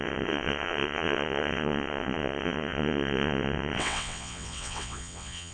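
Hooked fish thrashing and splashing at the water's surface, in irregular splashes that die down about four seconds in.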